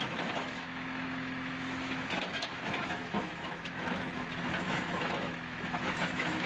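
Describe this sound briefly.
JCB 3DX backhoe loader's diesel engine running under hydraulic load.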